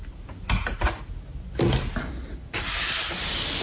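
Cardboard packaging handled on a wooden tabletop: two light knocks, then a steady scraping rub lasting about a second and a half as a cardboard box slides across the table.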